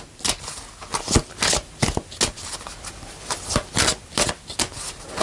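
A deck of oracle cards being shuffled by hand, split between two hands: a run of short, irregularly spaced card slaps and flicks.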